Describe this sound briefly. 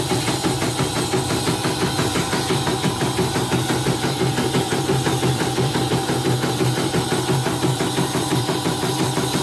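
CNY portable computerised embroidery machine stitching a design in its hoop, the needle bar striking in a fast, even rhythm over the steady hum of its motor. It is a test run after repair, and it runs without trouble.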